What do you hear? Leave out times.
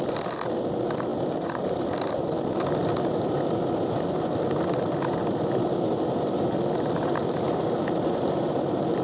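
Steady road and wind noise inside a car cruising at highway speed, with faint scattered ticks.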